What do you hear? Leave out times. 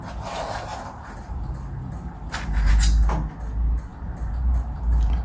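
Light clicks and taps of thin 3D-printed plastic puzzle pieces being picked up and handled on a wooden board.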